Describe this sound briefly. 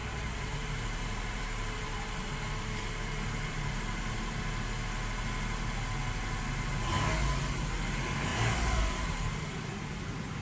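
Car engine idling in Park, revved briefly several times with rising and falling sweeps, heard from inside the cabin. Under it runs a low-pitched whistle, which the owner takes for a sign of a possible problem.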